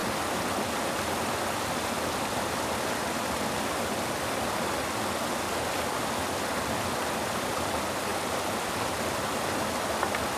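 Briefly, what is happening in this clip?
Steady rushing water noise, even and unbroken.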